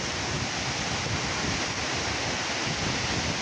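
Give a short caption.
Heavy monsoon downpour, a steady loud hiss of rain driven by gusting storm wind.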